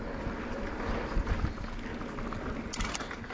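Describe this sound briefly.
Mountain bike rolling over a rough dirt trail: a steady rumble of tyres and chattering frame and suspension.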